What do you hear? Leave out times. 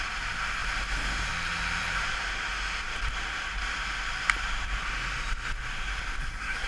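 Wind buffeting a helmet-mounted GoPro's microphone during a fast ski descent, with the steady hiss and scrape of skis running over packed snow.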